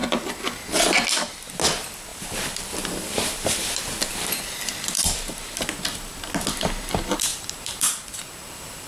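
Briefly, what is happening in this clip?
Plastic LEGO bricks clicking and clattering as they are handled, pressed together and set down, in irregular bursts of small sharp clicks.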